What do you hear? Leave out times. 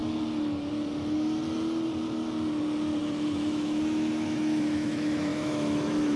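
Mini modified pulling tractor's engine running flat out at high revs under the load of a weight-transfer sled.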